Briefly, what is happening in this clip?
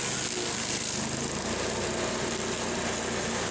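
LASKI F500H stump grinder running hard as its cutter wheel grinds into an ash stump. It makes a steady loud engine-and-chipping noise.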